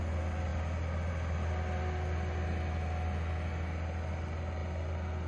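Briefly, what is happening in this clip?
John Deere 317 skid steer engine running steadily under load while its bucket pushes into a brush pile, with branches cracking and snapping.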